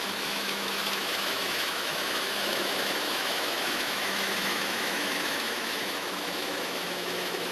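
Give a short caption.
Steady hiss of room noise with a faint low hum and no distinct events.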